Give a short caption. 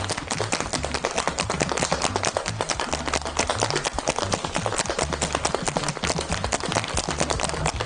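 Ice rattling in a metal cocktail shaker shaken hard and fast without a break: a dense, continuous clatter of knocks as the cocktail is shaken on ice.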